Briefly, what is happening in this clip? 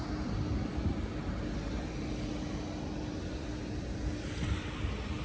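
Jet airliner engines running on the airport apron.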